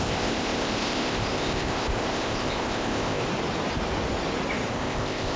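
Wind rustling through shrub leaves and tall grasses: a steady, even hiss.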